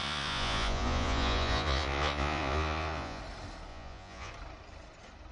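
Tractor diesel engines labouring to pull a loaded sugarcane trolley, a deep low rumble that eases off about three seconds in.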